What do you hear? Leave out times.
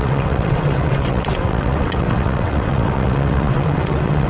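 Asian house martins giving short, faint, high chirping calls now and then, over a steady low rumble. A few sharp clicks stand out.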